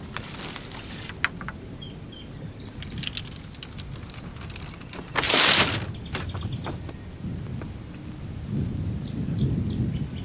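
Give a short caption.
Bamboo construction work: one loud thump.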